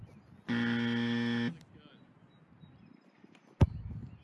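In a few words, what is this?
buzzer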